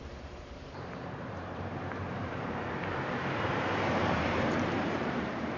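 A vehicle passing by: a rush of noise that swells from about a second in, is loudest around four seconds in, then fades.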